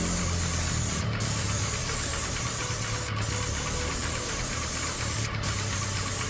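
High-pressure spray hissing steadily from a roof-coating spray wand, over the steady hum of the spray rig's engine or pump. The hiss drops out briefly three times, about two seconds apart.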